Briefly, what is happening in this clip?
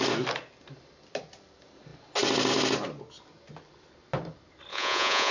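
Electric airsoft gearbox of a homemade M134 minigun replica cycling in rapid full-auto bursts.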